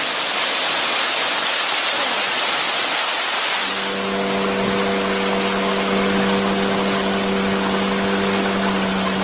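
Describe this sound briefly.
Waterfall: a steady, loud rush of falling water.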